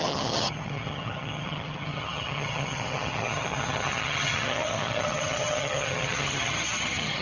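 Jet airliners passing low overhead on landing approach: a loud rushing roar that cuts off abruptly about half a second in, then a quieter, steady jet roar from another approaching airliner, with an engine whine that falls in pitch near the end as it comes over.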